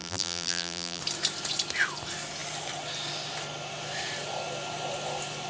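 Rinse water splashing and running off a Carlyle 06E refrigeration compressor as the coil cleaner is washed off, heavier from about halfway in, over a steady low hum.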